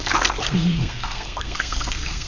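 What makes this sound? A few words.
water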